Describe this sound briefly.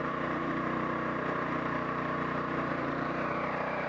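Hydraulic log splitter's Predator gas engine running steadily under load, driving the hydraulic pump while logs are split.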